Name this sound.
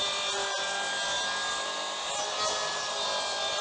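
circular saw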